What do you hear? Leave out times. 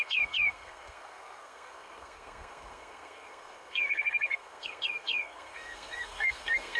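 Common redshank calling: a few short piping notes in quick groups.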